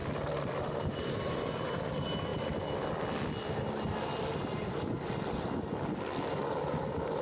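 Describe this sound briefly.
PZL W-3A Sokol helicopter in flight.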